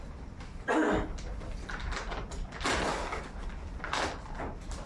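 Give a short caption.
Styrofoam packing squeaking and scraping in short irregular rubs as a foam box is handled and opened.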